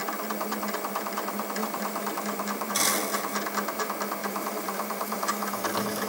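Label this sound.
milling machine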